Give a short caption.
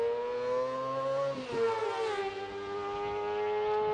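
2012 Suzuki GSX-R 600's inline-four engine revving high as the bike accelerates toward the camera, getting louder as it comes.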